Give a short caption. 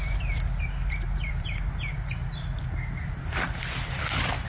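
A small bird chirping.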